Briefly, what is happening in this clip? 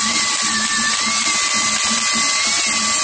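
Electric angle grinder running and grinding stainless-steel tubing, its whine wavering as the disc loads against the metal, with a few sharp clicks along the way.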